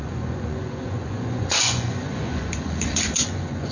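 A single moderated shot from an Artemis air pistol about two seconds in, a sharp crack. It is followed a second or so later by a few lighter mechanical clicks as the pistol is handled.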